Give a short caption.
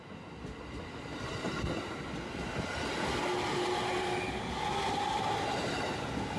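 JR East 701-series electric train approaching and running past close by, its wheels clattering over the rail joints.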